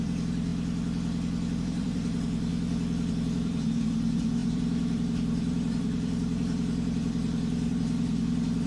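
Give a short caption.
A 1995 Mazda Miata's 1.8-litre four-cylinder engine idling loudly just after starting.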